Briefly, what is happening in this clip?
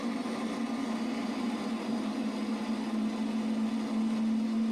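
Twin-motor 25,000 lb Hi-Winch electric winch running at 24 V with no load, powering out its empty drum.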